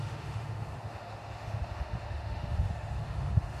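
Distant John Deere 7530 tractor, a six-cylinder diesel, running steadily while it drives a Teagle topper cutting rushes, heard as a low, even drone.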